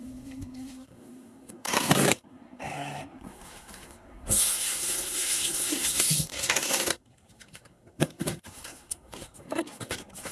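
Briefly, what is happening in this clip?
A few short hissing bursts.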